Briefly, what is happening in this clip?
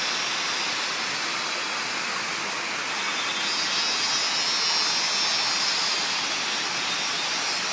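Cicada chorus in tropical rainforest.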